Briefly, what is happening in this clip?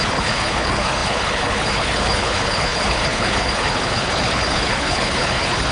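Ship's engine room machinery running: a steady, dense din with a thin high whine over it.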